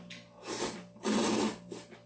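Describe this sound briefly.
Eating sounds of instant ramen with minari: metal chopsticks clicking against a ceramic bowl, chewing, and slurping of noodles.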